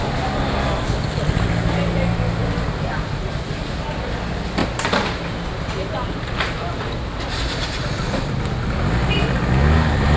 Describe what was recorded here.
Walking through the traditional market, Sony PCM D50+ Soundman OKM II